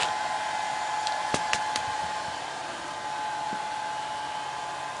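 Steady whirring hum of a fan or blower-like appliance running, with a constant tone in it, and a few short light knocks about a second and a half to two seconds in.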